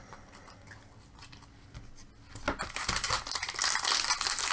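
Foil trading-card pack wrapper being torn open and crinkled in the hands. The crinkling starts about two and a half seconds in, after a quieter stretch of a few faint ticks, and grows loud.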